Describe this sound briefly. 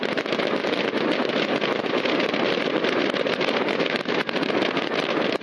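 Aerial firework shells bursting in rapid succession.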